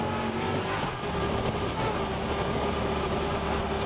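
Honda Pioneer side-by-side driving along a dirt trail, its engine and drivetrain running steadily, heard from inside the open cab.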